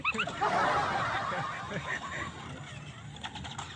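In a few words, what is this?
child laughter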